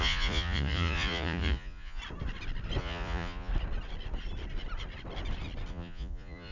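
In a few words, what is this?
gull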